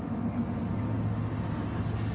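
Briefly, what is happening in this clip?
Diesel freight locomotive's air horn sounding for the grade crossing.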